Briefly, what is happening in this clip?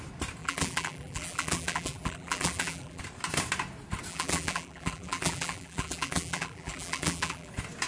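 Gas-piston-powered tamper (an internal-combustion rammer) running as it is walked across gravel: a rapid, steady run of sharp knocks as its piston fires and the foot pounds the ground.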